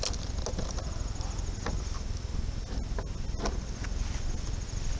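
Footsteps of someone walking through dry grass: a few sharp crunches and clicks spread over the few seconds, over a steady low rumble on the microphone.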